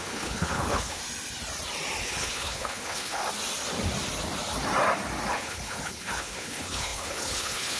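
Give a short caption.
High-pressure water jet from a pressure-washer lance hissing against a car's door and body panels, its sound swelling and dipping as the jet is swept across different surfaces.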